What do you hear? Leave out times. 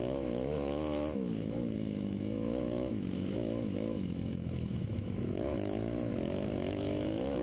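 Pit bike's single-cylinder four-stroke engine, heard close from on board, revving up and dropping back over and over as it is ridden hard round a minicross track.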